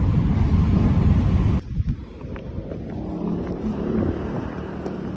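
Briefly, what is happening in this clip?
Commuter train running.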